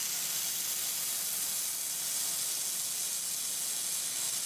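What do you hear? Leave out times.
Compressed-air assist jet of a 12 kW fiber laser cutting head on 30 mm stainless steel plate.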